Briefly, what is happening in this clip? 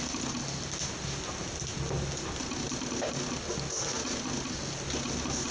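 A burning ballerina flat shoe crackling quietly as its flames burn.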